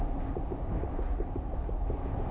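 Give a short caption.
Vehicle driving: a steady low rumble of engine and road noise, with wind buffeting the microphone.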